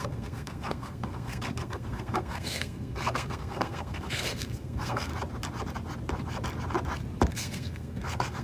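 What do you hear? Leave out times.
Pen writing cursive on lined paper: faint, irregular scratching strokes as the letters are formed.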